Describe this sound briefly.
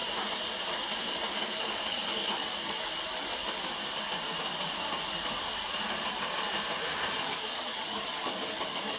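Large band sawmill running, its blade cutting timber lengthwise into planks: a steady hiss with no pauses.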